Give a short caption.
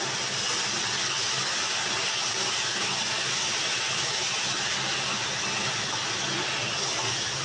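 Onion and tomato masala sizzling in hot oil in a metal kadhai.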